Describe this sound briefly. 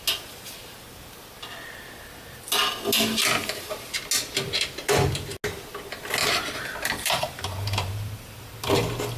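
Handling sounds of electrical wiring work in a control panel: a wire being pulled and routed through plastic wire duct, with irregular small clicks, taps and rustles.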